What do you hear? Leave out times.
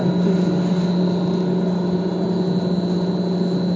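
Benchtop centrifugal (planetary) mixer running steadily at 1800 rpm with its vacuum pump switched off: a constant motor hum.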